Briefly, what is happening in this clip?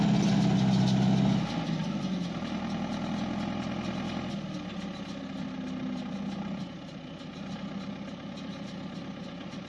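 Case CS94 tractor engine running steadily while pulling a Welger RP 220 round baler through hay, its pickup and chamber turning.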